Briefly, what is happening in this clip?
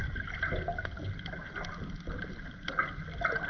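Underwater ambience picked up by a submerged action camera: a steady, muffled low rumble of moving seawater with frequent faint, irregular clicks and crackles.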